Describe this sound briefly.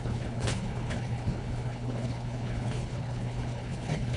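A steady low machine hum, with a few sharp clicks or taps scattered through.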